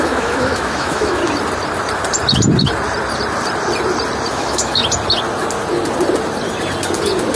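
Outdoor bird sounds: pigeons cooing faintly and small birds giving short high chirps a few times, with a brief low fluttering burst about two seconds in.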